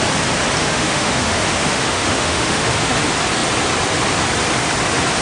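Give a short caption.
Water rushing over rocks and small cascades in a shallow stream: a steady, unbroken rush.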